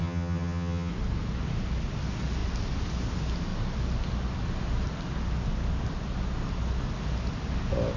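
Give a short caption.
Steady heavy rain from a tropical storm, falling on a screened pool enclosure, the pool and its deck, over a constant low rumble of wind.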